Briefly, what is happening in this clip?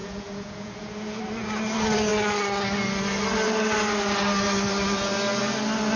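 A pack of Rotax Max Junior karts' single-cylinder 125 cc two-stroke engines at racing revs, their pitch rising and falling as they work through the corners.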